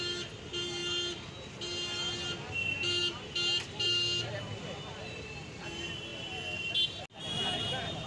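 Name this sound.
vehicle horn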